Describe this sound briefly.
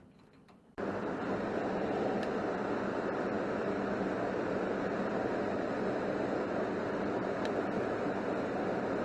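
Goodman 80% gas furnace running with its X13 blower motor energized.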